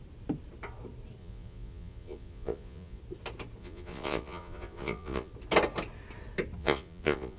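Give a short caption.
Irregular metallic clanks, knocks and scraping from a car's steel exhaust pipes being worked loose under a 2016 Mustang GT, coming in short clusters of hits.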